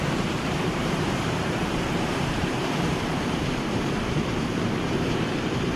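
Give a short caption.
Hurricane wind and heavy rain: a steady, loud rush of noise that does not let up.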